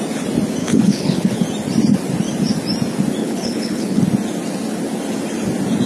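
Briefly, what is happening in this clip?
Outdoor field ambience.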